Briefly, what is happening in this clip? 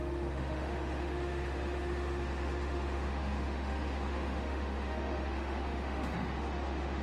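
Bobcat S175 skid-steer loader's diesel engine running steadily as the machine drives, a deep drone with a constant whine over it.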